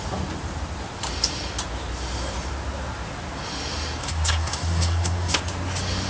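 Light clicks, taps and faint scratching of hand work as an exhaust pipe is held at an angle and marked with a pencil for cutting. The clicks come scattered, a sharper one about one and a half seconds in and a cluster of them in the second half.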